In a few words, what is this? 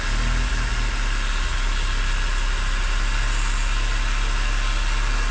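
air compressor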